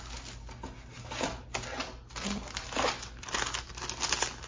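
Thin glassine paper envelopes crinkling and rustling as they are lifted from a cardboard box and handled, with sharper crinkles in the second half.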